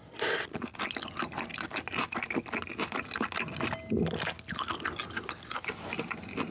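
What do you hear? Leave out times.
Close-miked wet chewing and lip smacking of a mouthful of saucy stir-fried pepper strips (gochu japchae), a dense run of irregular sticky clicks.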